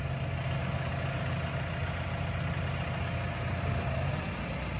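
JLG telehandler's diesel engine idling steadily.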